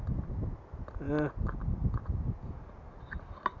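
Wind buffeting the camera's microphone in uneven gusts, a low rumble, with a few faint clicks.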